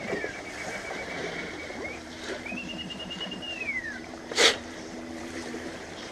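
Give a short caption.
A person whistling long, steady notes that slide down at their ends, calling the lake's fish to feed the way one calls dogs.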